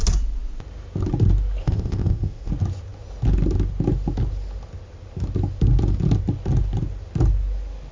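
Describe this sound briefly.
Typing on a computer keyboard: irregular bursts of key clicks with short pauses between them.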